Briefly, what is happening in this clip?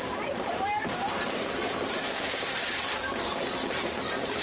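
Fireworks going off in a dense, unbroken run of overlapping bangs and crackles.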